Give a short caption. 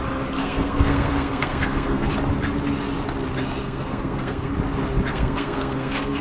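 A steady low motor hum on a sailing catamaran, with scattered clicks and wind and water noise, while the jib is rolled in on its furler.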